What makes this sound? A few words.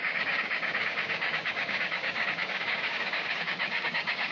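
model train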